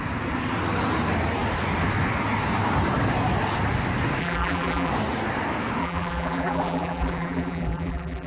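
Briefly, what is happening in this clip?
Road traffic on a wet, snowy street: cars driving past close by, their engines running and their tyres loud on the wet road surface.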